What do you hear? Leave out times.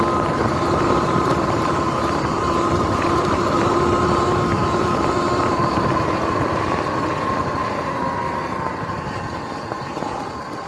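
Sur-Ron X electric dirt bike under way: a steady high motor whine over a dense rushing noise.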